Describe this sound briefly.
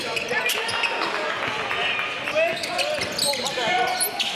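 Basketball game sounds in a large gym: the ball bouncing on the hardwood court and players' shoes on the floor, a run of short sharp knocks, with players and spectators calling out over it.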